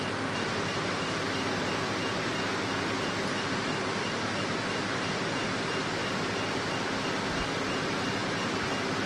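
Diode laser hair removal machine running with a steady fan-like hum from its cooling system. Faint high beeps repeat about three times a second, in step with the laser pulses firing at the 3 Hz setting as the handpiece slides over the skin.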